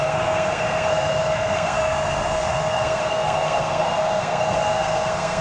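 Jet airliner engines running steadily: a loud, even rushing noise with a constant whine and a fainter higher whine above it.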